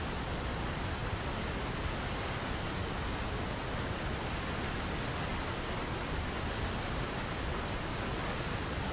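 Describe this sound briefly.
A small waterfall pouring and splashing over rocks right beside the microphone: a loud, steady rush of water that does not change.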